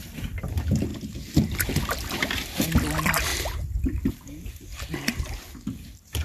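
A hooked fish thrashing and splashing at the surface beside a boat as it is pulled in by hand, with water sloshing and scattered knocks and clicks.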